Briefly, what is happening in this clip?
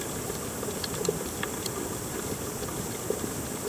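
Underwater reef ambience: a faint, steady hiss broken by scattered sharp clicks and crackles, typical of snapping shrimp on a coral reef.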